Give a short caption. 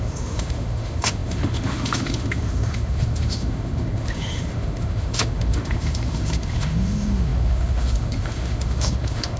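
Water pouring and trickling, over a steady low rumble, with a few sharp knocks.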